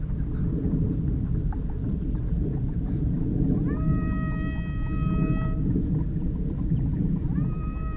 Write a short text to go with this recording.
horses and hounds ... parabolic ...